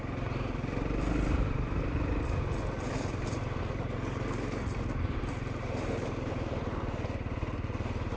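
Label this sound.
motorcycle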